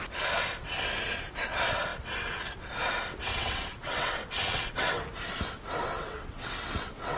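A man sobbing in quick, ragged gasping breaths, roughly two a second.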